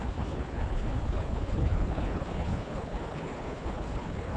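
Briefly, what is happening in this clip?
Steady rush of a muddy, fast-flowing stream running past, an even hiss of water with no distinct splashes.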